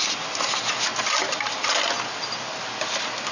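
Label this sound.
heat shield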